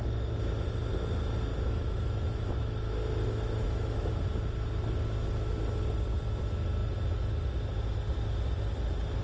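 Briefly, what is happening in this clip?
BMW R1200GS flat-twin boxer engine under way, heard from the windshield mount, with wind and road noise.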